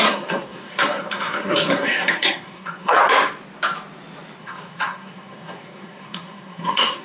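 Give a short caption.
Irregular metal-on-metal clinks and knocks of spanners and the cutter being handled at a milling machine's spindle as a 4-flute slot drill is taken out.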